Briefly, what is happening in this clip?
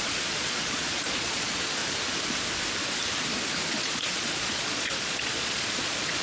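Steady even hiss of outdoor background noise, with scattered faint clicks and small cracks as a cooked Japanese mitten crab's shell and legs are picked apart by hand.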